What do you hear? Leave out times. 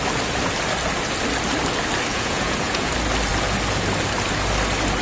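Shallow stream running steadily over rocks and stones.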